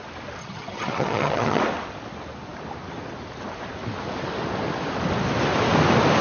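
Small waves breaking and washing up a sandy beach: one surge about half a second in, then a longer one building to its loudest near the end.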